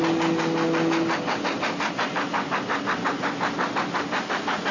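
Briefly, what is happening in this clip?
Steam locomotive of the Jacobite train running at speed.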